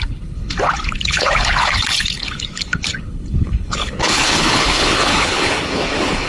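Water trickling and dripping at the edge of a hole cut in lake ice, with small clicks and splashes of ice pieces. About four seconds in, a steady hiss takes over.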